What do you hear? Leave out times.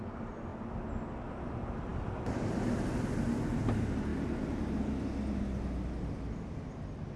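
A road vehicle passing.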